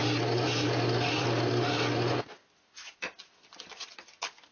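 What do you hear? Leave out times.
Drill press running and boring holes into a plywood piece through a glued-on paper template, in two long steady spells with a low motor hum under the cutting noise. Before, between and after them come runs of short sharp clicks and knocks.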